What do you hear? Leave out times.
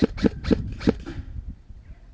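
Airsoft rifle firing: a few quick shots, a short pause.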